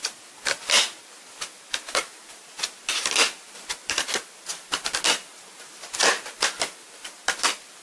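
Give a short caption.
Tarot cards being dealt from the deck and laid down on a table.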